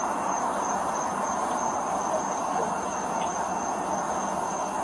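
Steady roadside background noise of passing traffic, even and unchanging, with a thin high tone held steadily above it.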